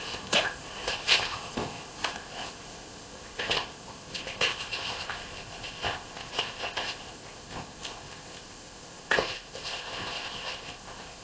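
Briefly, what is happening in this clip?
Raw rabbit pieces dropped one at a time into a plastic mixing bowl of oily marinade and pressed in by hand.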